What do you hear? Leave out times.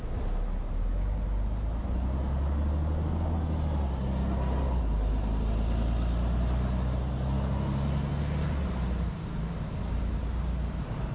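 City street traffic heard from a bicycle riding along a roadside bike path.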